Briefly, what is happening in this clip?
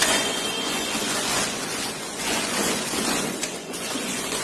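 Plastic bubble-wrap packaging crinkling and rustling as it is handled and unwrapped, with irregular crackles throughout.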